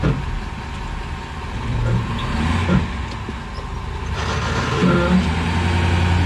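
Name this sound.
engine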